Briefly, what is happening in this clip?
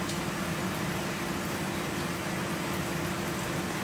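Kitchen range hood extractor fan running with a steady rushing hum.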